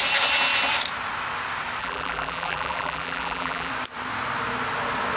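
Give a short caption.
Cordless impact wrench working the rear mounting bolts of a truck's front wheel hub.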